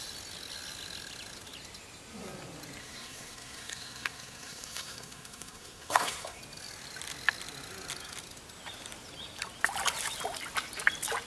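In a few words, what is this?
fish splash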